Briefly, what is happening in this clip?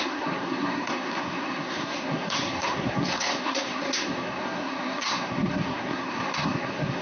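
Hard plastic toy-kitchen panels clacking and knocking as they are handled and set down on a tiled floor.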